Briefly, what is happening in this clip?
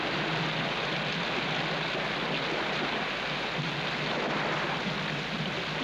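Steady rain falling, a dense even hiss.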